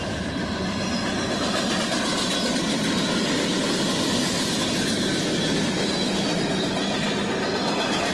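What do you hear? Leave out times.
Freight train led by five diesel locomotives (GE ES44DC, ET44C4s, EMD SD70ACe, ES44C4) approaching with a low engine rumble that grows steadily louder.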